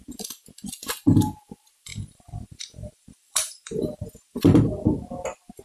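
Irregular small clicks and knocks of hard plastic as a twin-tub washing machine's timer selector is handled and seated in its plastic mounting on the control panel, ready to be screwed down. The knocks are a little louder about a second in and near the end.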